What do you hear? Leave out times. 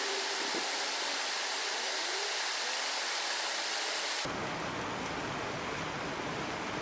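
Water rushing steadily out of culvert pipes under a stone causeway and splashing into a shallow stream. Its tone shifts abruptly a few times.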